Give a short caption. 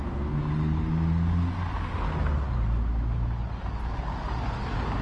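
City street traffic: a motor vehicle's engine runs close by and rises in pitch as it pulls away.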